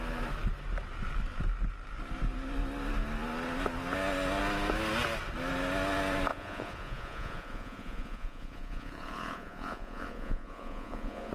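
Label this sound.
dirt bike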